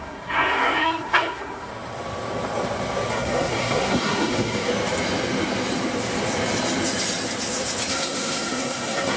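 SEPTA Silverliner IV electric multiple-unit train sounding its horn: a short blast, then a longer one about half a second in. It then passes close by, and the rush of wheels on rails grows over the next few seconds and stays loud.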